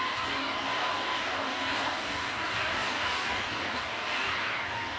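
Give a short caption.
Airbus A321neo's twin CFM LEAP-1A turbofans spooling up to takeoff thrust.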